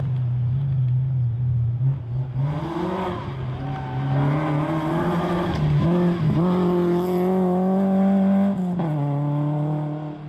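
Citroën Saxo rally car's engine holding a steady note, then revving hard as the car comes on at full throttle, with a short break in the note about five and a half seconds in like a gear change. The engine note drops about eight and a half seconds in as the car passes and pulls away.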